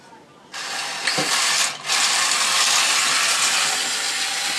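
Vintage 1960s Daiya tin toy missile tank's mechanism running, a steady clicking and whirring of its gears that starts just under a second in and breaks off briefly near two seconds.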